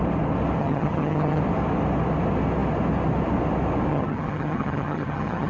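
Steady rushing cabin noise inside an Airbus A320-214, airflow and engine drone heaviest in the low range, a little quieter from about four seconds in.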